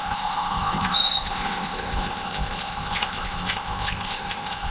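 A small electric motor on the fishing boat running with a steady hum, with a few faint ticks over it.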